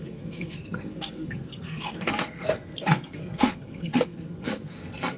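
A person chewing a crisp Lay's Bacon Wrapped Jalapeño Popper potato chip: a quiet run of sharp, irregular crunches starting about two seconds in.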